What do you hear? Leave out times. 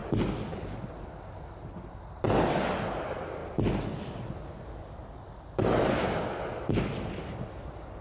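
'Reaper' consumer fireworks cake firing shot after shot.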